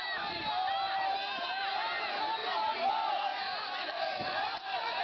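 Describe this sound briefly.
A loud, continuous crowd of many voices shouting and cheering at once: spectators and coaches urging tug-of-war teams on during a pull.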